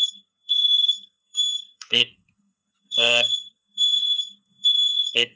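Motorcycle turn-signal beeper on a Keeway Superlight 200 sounding short, steady high beeps about one a second as the indicators flash. Three beeps stop when the push switch is pressed off, then three more sound after it is switched on again. The owner is unsure whether its flasher relay is faulty, since the signals sometimes won't cancel when the switch is pressed.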